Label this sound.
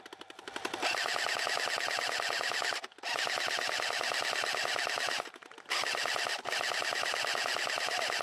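airsoft gun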